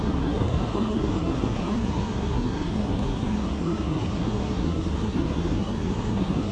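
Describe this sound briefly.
Steady wind buffeting the microphone, a low, even rushing rumble with no let-up.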